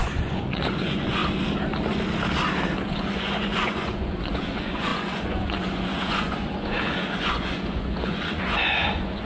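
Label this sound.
handling noise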